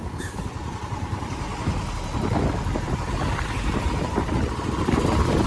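Motorcycle engine running while riding in traffic, mixed with wind rush on the bike-mounted microphone; the level rises a little about two seconds in.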